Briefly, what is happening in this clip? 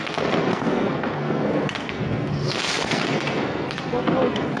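Fireworks and firecrackers going off all around in quick succession: a continuous crackle of bangs and pops, with a few stretches of hissing.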